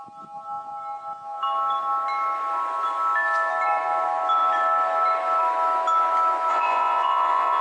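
Wind chimes ringing: many overlapping ringing notes with scattered higher ones struck at random, growing louder about one and a half seconds in.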